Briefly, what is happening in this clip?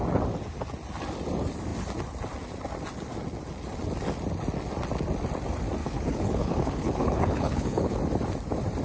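Wind buffeting the microphone during a fast descent down a ski slope.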